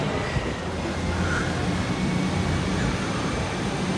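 Steady street background: a low rumble of passing traffic with a steady engine hum underneath.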